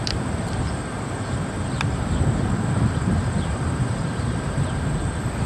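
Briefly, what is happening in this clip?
Low steady rumble of a diesel freight locomotive in a rail yard.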